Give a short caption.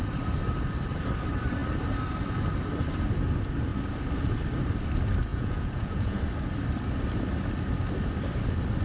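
Wind rushing over the microphone of a moving bicycle, with a steady high whine underneath.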